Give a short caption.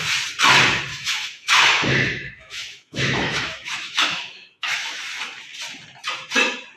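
A mason's trowel scraping and slapping wet cement mortar and knocking against brick pieces in about a dozen irregular strokes, as mortar is packed around the legs of a concealed cistern frame.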